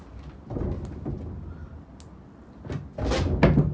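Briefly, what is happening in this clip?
A cat leaping up against a sliding closet door.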